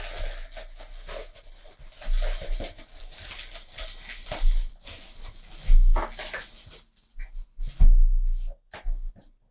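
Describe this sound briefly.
A cardboard box of foil sticker packets being torn open and the packets handled, a dense run of tearing and rustling with a couple of heavier thumps.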